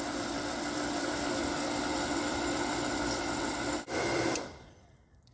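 Simer electric well pump motor running steadily as it builds pressure. About four seconds in the pressure switch contacts click open and the motor spins down to near silence: the switch is cutting out at its set pressure, as it should.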